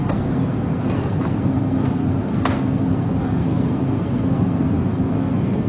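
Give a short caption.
Steady low electric hum of a supermarket's open refrigerated display case and its fans, with a few faint clicks.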